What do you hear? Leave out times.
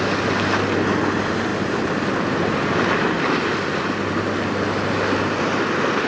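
Wind buffeting the microphone over choppy river water, with a steady low mechanical hum underneath.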